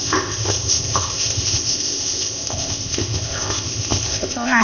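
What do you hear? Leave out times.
Fried rice sizzling in a nonstick frying pan as it is stir-fried, cooked until it forms a crust, with a spatula scraping and tapping against the pan at irregular intervals over a steady low hum.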